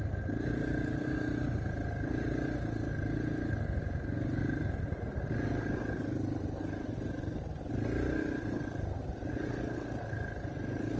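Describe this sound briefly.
Yamaha dirt bike's engine running steadily under way, with brief dips in the engine note now and then as the throttle eases off.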